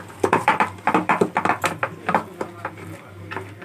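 Quick, irregular clicks and taps of a silicone brush against a thin plastic box as ghee is spread over its bottom, over a steady low hum.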